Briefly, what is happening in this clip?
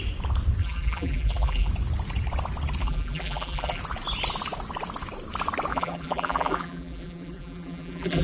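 Insects chirring steadily in one high, even tone.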